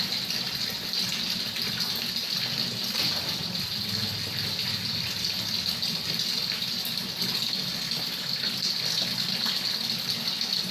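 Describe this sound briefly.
A thin stream of water pouring steadily into a shallow tiled pond, splashing on the surface without a break.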